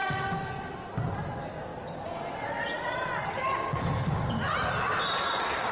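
Volleyball being struck about three times in a rally: the serve just after the start, a pass about a second later and a harder hit around three and a half seconds in, with players' shouts between them. A long held note ends just after the start.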